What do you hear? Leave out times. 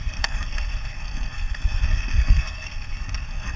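Mountain bike descending a rough gravel track at speed. Tyre noise on the stones and wind buffeting the microphone make a steady low rush, with sharp clicks and rattles from the bike scattered through it.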